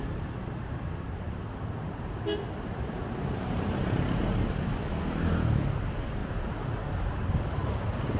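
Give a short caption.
City street traffic: a steady rumble of passing engines.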